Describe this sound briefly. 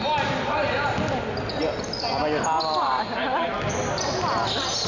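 Basketball being dribbled on an indoor court, with short high sneaker squeaks and players and spectators calling out and talking throughout, all echoing in a large hall.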